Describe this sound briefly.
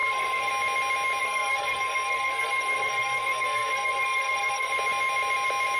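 Midland NOAA weather radio sounding its warning alert: a pulsing, alternating two-pitch beeping over the steady 1050 Hz NOAA Weather Radio warning alarm tone, signalling an incoming Special Marine Warning.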